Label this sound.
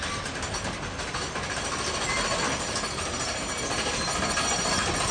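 train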